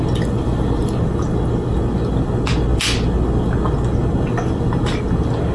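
A few small clicks of a plastic water bottle being handled and drunk from, the sharpest about three seconds in, over low steady background noise.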